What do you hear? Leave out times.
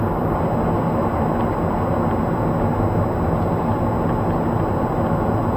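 Steady engine and tyre noise heard inside the cabin of a moving car.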